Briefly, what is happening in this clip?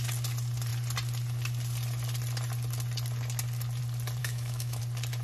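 Eggs frying in oil in a small pan: a loud, dense sizzling with many sharp crackles and pops over a steady low hum.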